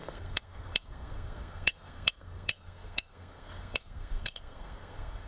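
Peg hammer striking a metal tent peg into gravelly ground: eight sharp, clinking metal strikes at an uneven pace, about two a second with short pauses, over a low rumble.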